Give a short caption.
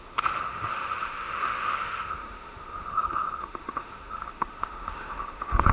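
A person backflipping off a boat into the sea.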